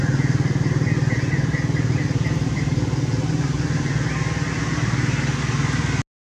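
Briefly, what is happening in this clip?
An engine running steadily, a low pulsing hum that slowly fades.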